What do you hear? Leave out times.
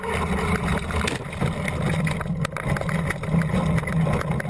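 Traxxas Slash RC car running on asphalt, heard from a camera mounted on the car: its motor and gears whine, rising and falling with the throttle, over a rough low rumble.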